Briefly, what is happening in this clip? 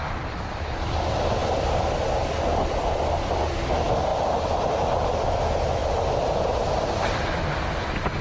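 Willys jeep driving along a road: steady engine and road rumble, with wind rushing over the microphone held out the window.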